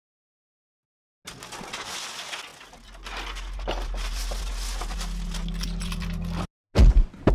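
Gritty crunching and crackling full of small clicks, with a low steady drone joining about halfway through. It cuts off abruptly and is followed by a sudden, very loud crash near the end.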